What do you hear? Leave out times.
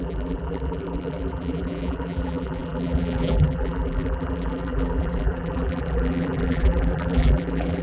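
Steady mechanical hum with a low rumble, broken by a few sharp knocks, two of them close together.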